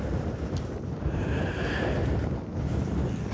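Wind buffeting the microphone: a steady low noise that swells and eases a little.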